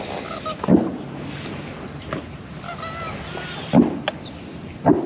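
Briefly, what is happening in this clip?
Waterfowl honking.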